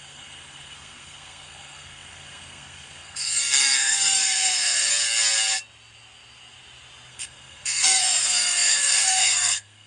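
Steel putty-knife blade pressed twice against a sandpaper disc spun by a 3.5-inch 5400 RPM hard-drive spindle motor: a loud harsh grinding for about two seconds each time, with a tone inside it that falls in pitch while the blade is held on. Around the two contacts is the spinning disc's steady quiet hiss, with a short click between them.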